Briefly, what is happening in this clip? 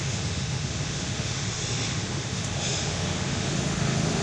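Steady low rumble with a hiss over it.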